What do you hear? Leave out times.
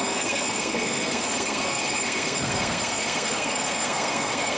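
Helicopter turbine engine running: a loud, steady roar with a high whine.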